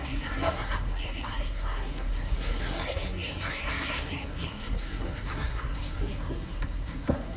Beitou, Taipei - People in the park
People from different countries chatting, Sony PCM D50 + Soundman OKM II
板橋區 (Banqiao), 新北市 (New Taipei City), 中華民國, 23 June 2012